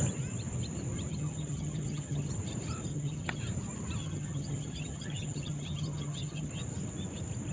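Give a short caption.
Steady high-pitched insect buzz, like crickets.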